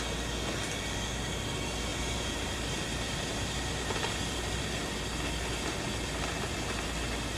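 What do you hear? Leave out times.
Steady mechanical hum with hiss, holding one level throughout, with a strong low rumble and a few faint steady tones.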